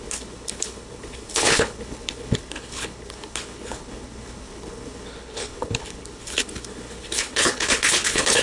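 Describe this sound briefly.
A deck of tarot cards being shuffled by hand: scattered single flicks.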